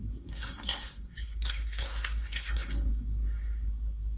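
Milk pouring from a carton into a steel pot, splashing for about two and a half seconds and then easing off, over a steady low hum.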